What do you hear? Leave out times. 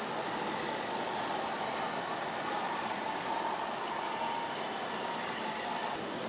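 Steady hubbub of a busy hall mixed with the running of 1:8-scale radio-controlled construction models, with faint whining tones rising above it now and then.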